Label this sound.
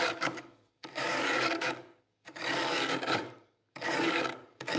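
frost scraping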